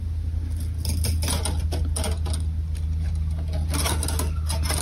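Thin wrapping wire being pulled through the coils of a wire-wrapped cuff bracelet: faint scratchy rustling and ticking, in a cluster about a second in and another around four seconds in.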